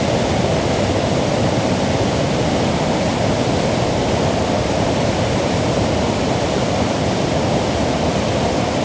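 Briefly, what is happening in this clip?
A few sparse dripping plinks.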